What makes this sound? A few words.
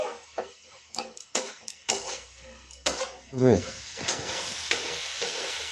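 stir-frying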